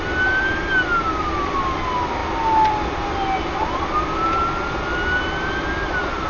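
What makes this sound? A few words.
siren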